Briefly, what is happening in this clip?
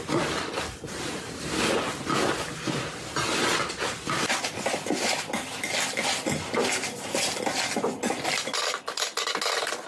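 Hands squeezing and pressing thick slime, making a dense run of crackling, popping clicks.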